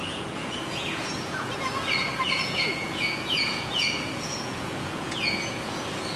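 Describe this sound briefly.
Birds chirping and calling over steady outdoor background noise.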